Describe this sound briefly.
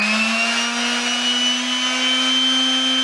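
Electric palm sander switched on and spinning up to a steady hum and whine, sanding down the cut edge of a glass jar cylinder.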